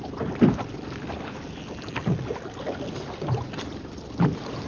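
Small waves slapping against the hull of a drifting boat: a few short, separate slaps over a steady hiss of wind and sea.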